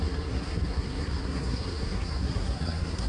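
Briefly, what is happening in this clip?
Steady high-pitched trill of crickets or other insects, over a low rumbling background.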